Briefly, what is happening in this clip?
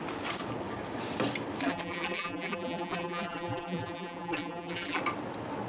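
Scattered light metallic clicks and knocks of hand tools and parts being handled around a car engine's front pulleys.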